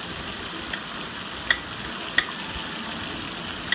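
Steady hiss of running, splashing water at a splash pad, with three short sharp clicks in the second half.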